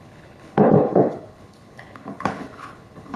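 Kitchen utensils being handled: a sudden loud clatter about half a second in, then a string of light, irregular knocks and clinks from a glass measuring jug and a metal spoon against a plastic tub and the worktop.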